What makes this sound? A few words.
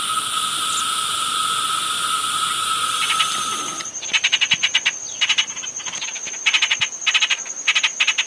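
marshbird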